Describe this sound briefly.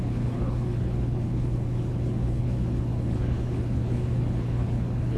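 Steady low hum of idling traffic engines at an intersection.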